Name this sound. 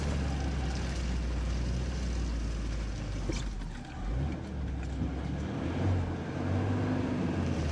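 car engine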